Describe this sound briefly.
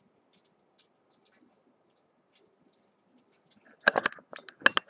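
Handling noise: scattered faint clicks and scratches.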